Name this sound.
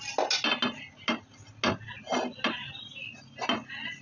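frying pan sizzle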